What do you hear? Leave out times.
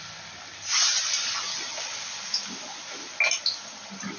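Battered aubergine slices (beguni) deep-frying in hot oil in a wok: a steady sizzle with scattered pops and crackles.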